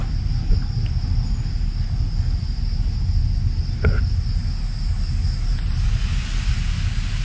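Steady high-pitched chorus of night insects, with a low rumble underneath and a single click about four seconds in.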